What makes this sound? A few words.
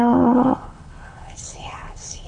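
whispering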